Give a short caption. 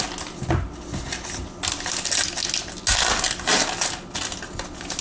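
Baseball card pack wrappers crinkling and tearing open, with the cards handled and flicked through in irregular rustles and light clicks.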